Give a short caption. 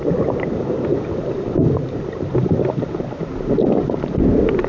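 Muffled churning and bubbling of water heard through a camera held underwater, with scattered sharp clicks and knocks throughout.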